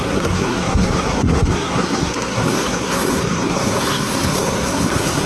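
Steady rush of river water, with a couple of short low thumps about one and a half seconds in.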